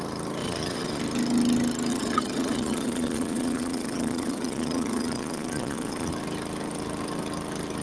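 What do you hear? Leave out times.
Honda HS80 snowblower's engine running steadily while it clears snow, with an even, regular beat.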